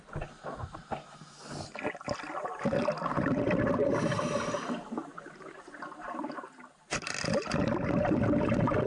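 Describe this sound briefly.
Underwater sound from a diver's camera: muffled rumbling and churning of water, swelling loud and fading several times, with a steady hum underneath.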